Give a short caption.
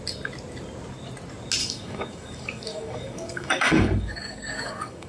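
Hands making phuchka (pani puri): crisp puri shells cracked open and stuffed.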